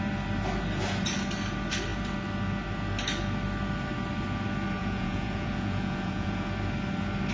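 Steady drone of commercial kitchen ventilation, with a constant low hum and fixed tones, the running of the exhaust hood fans. Over it come a few short, sharp clinks of utensils or dishes, the first about half a second in and the last near the end.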